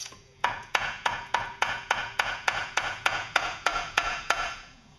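A mallet striking the lower unit of a Honda 90 hp outboard in a quick, even run of about fifteen blows, three or four a second, knocking the gearcase loose from the midsection once its retaining screws are out.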